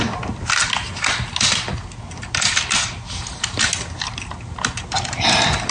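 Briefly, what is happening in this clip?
Light, irregular clicks and taps of plastic Beyblade spinning-top parts and launcher being handled and fitted together by hand.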